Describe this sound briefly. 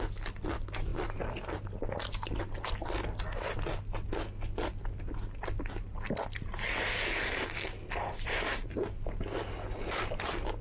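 Close-miked eating: biting and chewing a crisp lettuce leaf wrapped around braised pork belly, with many short crunches and clicks.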